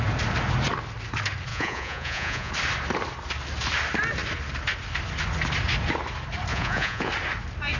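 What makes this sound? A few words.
tennis ball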